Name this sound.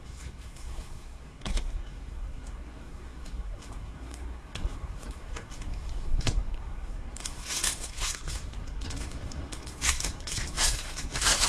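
card pack wrapper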